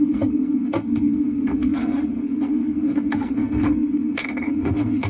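Household items handled on a countertop: a plastic drinking glass set down, and a large plastic water jug lifted and its cap unscrewed, giving several sharp clicks and knocks over a steady low hum.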